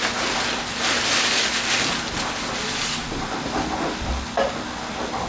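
Plastic bag of dental stone powder crinkling and rustling as a measuring cup scoops from it, then a single light click about four and a half seconds in.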